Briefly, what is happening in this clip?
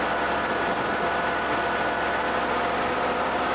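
AWD GMC C7000 dump truck running steadily as it pushes its front plow through deep snow, with a steady whine over the engine noise.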